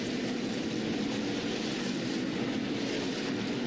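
NASCAR Cup stock cars' V8 engines running at race speed around a short oval: a steady, dense drone that holds unchanged.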